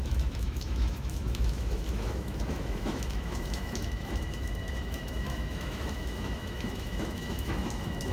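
Freight train cars rolling past close by: a steady low rumble of steel wheels on rail with scattered clicks and rattles. From about three seconds in, a thin steady high-pitched squeal runs along with it.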